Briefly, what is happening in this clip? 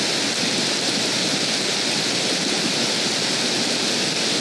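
Steady rain falling on a lake's surface, an even hiss.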